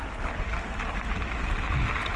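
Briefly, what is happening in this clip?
Mountain bike rolling downhill on a loose gravel and stone track: steady tyre crunch and chatter over the stones, with wind rumbling on the microphone.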